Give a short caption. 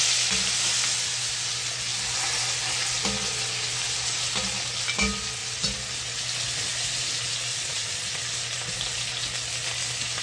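A pork roast searing in butter and olive oil in an enameled cast-iron Dutch oven.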